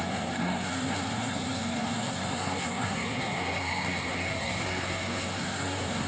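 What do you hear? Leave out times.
JCB Fastrac 3200 tractor running steadily while it pulls a Lely Welger RP 435 Master round baler baling oat straw. A constant engine drone sits under the steady noise of the baler's pickup and machinery at work.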